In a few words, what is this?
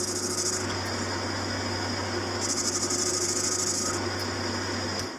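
lathe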